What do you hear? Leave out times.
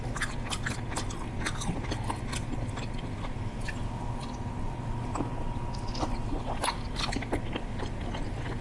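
A person chewing a mouthful of teriyaki chicken close to the microphone, with scattered sharp wet mouth clicks and smacks.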